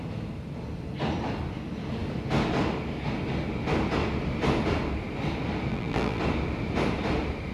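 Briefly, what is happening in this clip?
Moscow metro 81-760/761 "Oka" train rolling slowly past in a tunnel. The rumble rises as it approaches.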